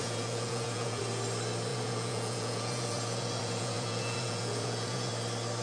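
A steady low mechanical hum that holds one pitch throughout, with no separate events.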